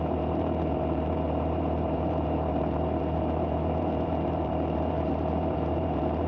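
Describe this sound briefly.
Engine of a moving road vehicle running steadily at an even cruising speed: a continuous hum with no change in pitch.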